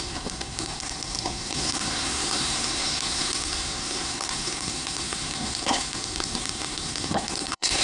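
Chicken drumsticks sizzling on a charcoal grill: a steady hiss broken by scattered sharp crackles and pops.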